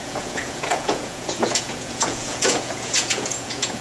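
Scattered light clicks and taps of equipment being handled, about ten, spaced unevenly, over a low room hiss.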